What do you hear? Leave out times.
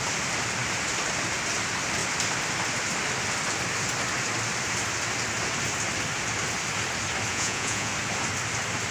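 Steady, even hiss of rain that does not change.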